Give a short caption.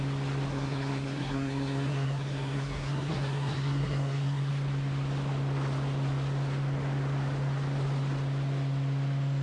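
Motorboat engine running at a steady pitch, with water rushing along the hull and wind on the microphone.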